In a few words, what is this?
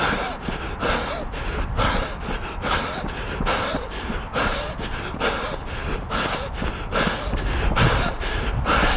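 breathing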